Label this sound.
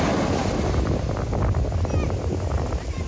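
ocean waves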